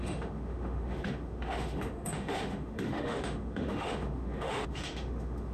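A run of short scraping strokes, about ten in all, between about a half and four and a half seconds in: a screw or wall hanger being turned by hand into drywall.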